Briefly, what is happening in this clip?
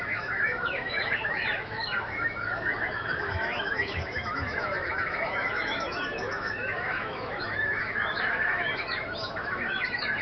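Many caged songbirds singing at once, a dense, continuous mix of chirps, trills and whistles from dozens of birds hung in contest cages.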